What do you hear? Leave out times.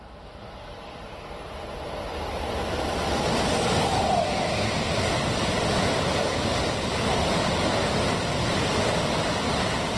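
E4 series Max double-decker Shinkansen, a 16-car coupled set, passing through the station at high speed without stopping.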